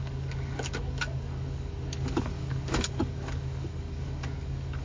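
A few light metallic clicks and taps as the ABS module and its mounting bracket are handled and set into place, over a steady low hum.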